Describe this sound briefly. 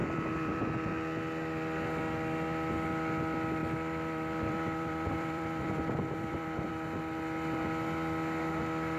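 A speedboat's outboard motor running flat out at a constant speed, one unchanging drone, over the rush of water and spray along the hull.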